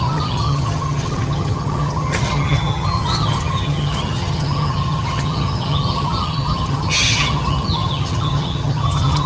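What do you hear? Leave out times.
Wild birds chirping and calling continuously over a steady low background rumble.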